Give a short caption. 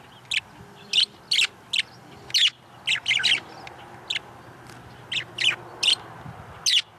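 Budgerigars chirping outdoors.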